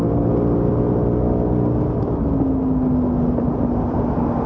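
Ford Mustang Mach 1's 5.0-litre V8 pulling at steady high revs under way, heard from inside the cabin, with tyre and road rumble underneath. Its pitch eases slightly lower about halfway through.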